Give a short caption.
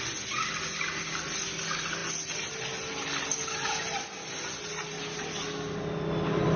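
Small conductive carbon pills rattling and swishing by the handful as they are shaken across a perforated metal tooling plate in a steel tray.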